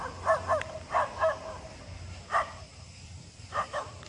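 A dog barking repeatedly in short, sharp barks, singly and in quick pairs, with a pause of about a second around three seconds in.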